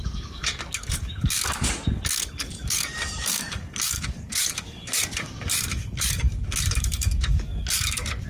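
Ratchet wrench clicking in quick back-and-forth strokes, about two bursts of clicks a second, as bolts on a steel hose reel cart are tightened.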